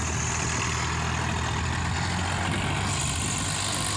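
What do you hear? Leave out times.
Swaraj 855 tractor's three-cylinder diesel engine running steadily under load as it pulls a heavily loaded trailer through soft field soil.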